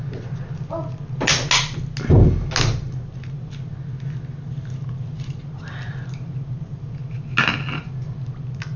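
Cooked king crab leg shell being cracked and snapped apart by hand. There are a few sharp cracks between about one and two and a half seconds in, and one more near the end.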